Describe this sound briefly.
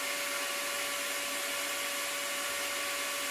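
Electric drill clamped to the bench as a buffing polisher, its motor running at steady speed with a constant whine over a strong hiss. It starts and cuts off abruptly.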